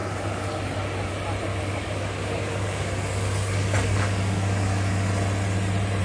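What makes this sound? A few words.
excavator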